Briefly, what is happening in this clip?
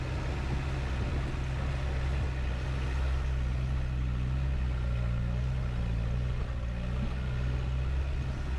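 4WD vehicle engine running at low speed on a rough dirt track: a steady low drone with occasional knocks from the body over bumps.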